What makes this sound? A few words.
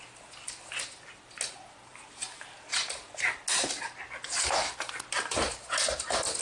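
dog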